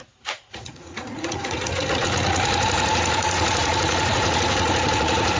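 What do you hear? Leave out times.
Electric sewing machine stitching.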